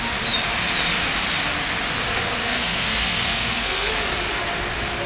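Steady noise of a moving vehicle heard from inside it, with tyre hiss on rain-wet streets.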